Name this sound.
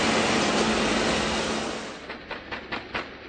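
vehicle engine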